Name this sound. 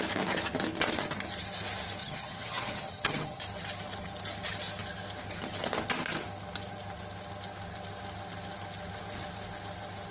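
stirring spoon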